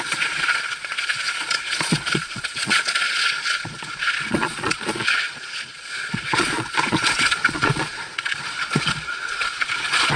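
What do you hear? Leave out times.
Mountain bike descending a rough dirt trail at speed, heard from a camera on the bike: a steady rattle of tyres, chain and frame mixed with wind, broken by frequent knocks as it hits bumps.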